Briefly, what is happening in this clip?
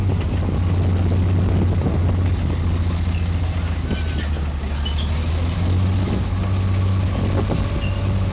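Tiger I tank's Maybach V12 petrol engine running with a steady low hum as the tank drives slowly forward, its steel tracks clattering.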